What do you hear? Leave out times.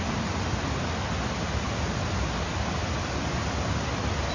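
Large waterfall pouring down a broad sloping face: a steady rush of falling water, slowly getting louder.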